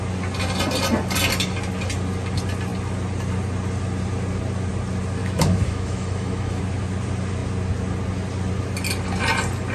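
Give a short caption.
A monitor lizard biting and working a large raw steak in its jaws.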